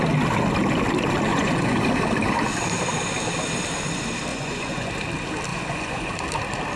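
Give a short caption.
Scuba regulator exhaust bubbles heard underwater.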